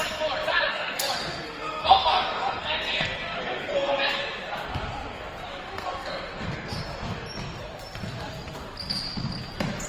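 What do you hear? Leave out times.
Live basketball play in a gym: a ball dribbled on the hardwood floor, short sneaker squeaks, and players' and spectators' voices echoing in the hall.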